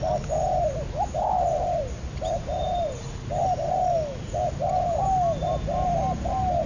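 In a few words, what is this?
dove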